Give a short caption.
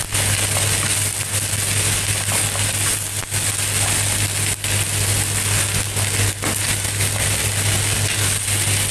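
Green beans, carrots and chicken sizzling in oil in a nonstick frying pan as they are stir-fried, with scattered light clicks of a slotted spatula against the pan over a steady low hum.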